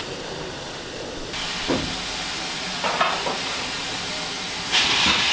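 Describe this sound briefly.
Steam locomotives standing in steam.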